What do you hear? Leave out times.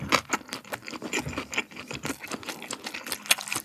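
Close-miked chewing and crunching of a lettuce wrap of pork trotter and raw fish, the fresh lettuce and vegetables crunching crisply.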